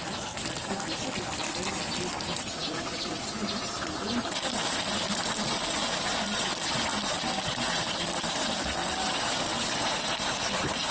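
A pot of squash simmering with a steady hiss, which grows louder about four seconds in and drops back near the end. Faint voices sit in the background.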